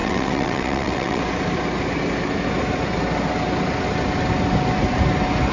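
Tractor's diesel engine idling steadily close by, with a thin steady whine over it; slightly louder in the last second.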